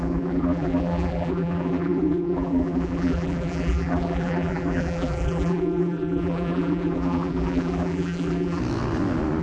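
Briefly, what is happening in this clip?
Motocross bike engine at race pace, revving up and down again and again as the rider shifts gears and rolls off and back on the throttle, heard from the bike's onboard camera.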